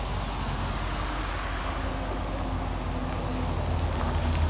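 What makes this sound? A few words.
car engine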